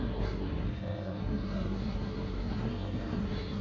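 A river tour boat's engine running steadily, a low even drone heard from inside the passenger cabin.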